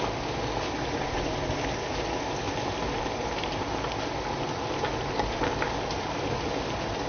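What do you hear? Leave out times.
A saucepan of water at a rolling boil on a gas hob, a steady bubbling, with spaghetti being stirred in.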